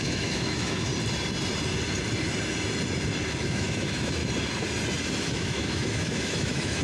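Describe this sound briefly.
Loaded freight train of four-axle open wagons passing close by at speed: steady rumble and clatter of the wheelsets on the rails.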